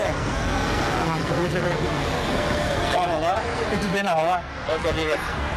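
Men's voices talking in Bangla over a steady low rumble of street traffic.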